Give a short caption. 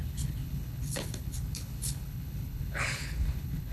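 Two breaths blown out through pursed lips.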